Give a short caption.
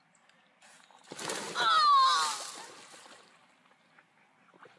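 A person's voice.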